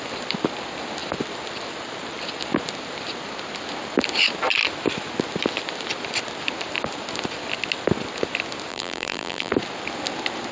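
Fingertips tapping and swiping on the touchscreen of an iPod nano 6th generation as it rests in its clear plastic case: scattered soft clicks, with a louder flurry of taps about four to five seconds in.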